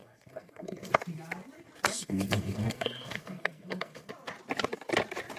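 A man speaking, his words hard to make out, with a few sharp clicks among them.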